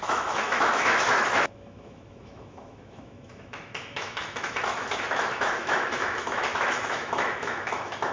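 Audience applause with separate claps heard. A first burst cuts off abruptly just under one and a half seconds in, and the applause starts again about three and a half seconds in.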